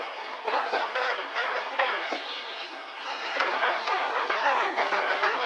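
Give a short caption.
Car assembly-line factory noise: a steady din thick with metallic clatter and knocks.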